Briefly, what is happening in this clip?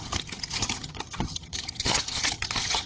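Foil wrappers of Diamond Kings baseball card packs being torn open and crinkled by gloved hands, the cards slid out of each pack; irregular crackling bursts follow one another throughout.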